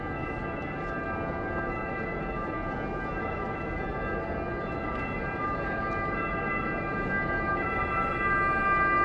Police alarm, a motorbike, people passing by, bells ringing, and other common sounds of the square Piazza del Duomo.
Italia, European Union, 16 March 2013